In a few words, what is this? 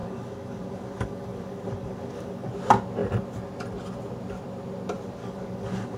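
projector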